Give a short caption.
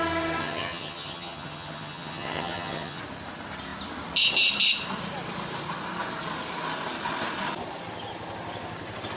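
Roadside traffic sound.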